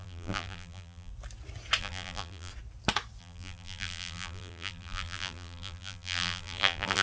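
Paper pages of a hardcover picture book being handled and turned: quiet rustles, with a few sharp light clicks and a longer rustle near the end.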